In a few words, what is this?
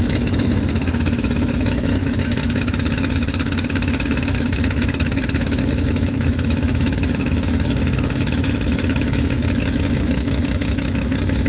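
car engine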